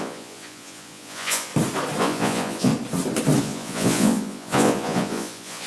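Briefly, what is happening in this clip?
Large cardboard box being handled and rummaged in: cardboard scraping, rustling and knocking.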